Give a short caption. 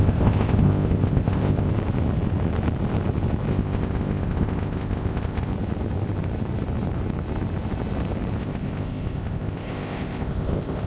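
Small quadcopter drone's motors and propellers buzzing steadily, heard through its own onboard camera with wind rush on the microphone.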